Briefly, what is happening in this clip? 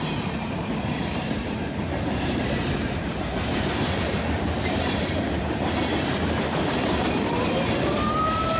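Freight cars rolling past, a steady rumble with the clickety-clack of wheels over rail joints.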